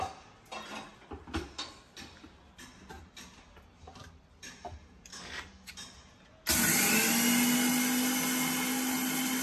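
Knocks and clinks as a stainless-steel mixer-grinder jar and its lid are set in place, then about two-thirds of the way through an electric mixer grinder starts suddenly and runs loud and steady with a held whine, grinding roasted coriander seeds into coriander powder.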